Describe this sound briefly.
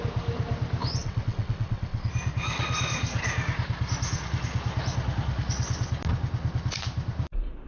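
Motorbike engine idling with an even low pulse while small birds chirp.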